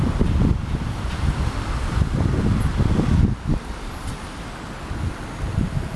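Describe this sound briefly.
City road traffic from cars and buses, a continuous rumble from the street, with gusts of wind rumbling on the microphone.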